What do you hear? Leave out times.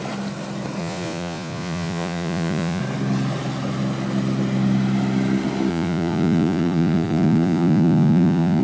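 A small fishing boat's engine running steadily.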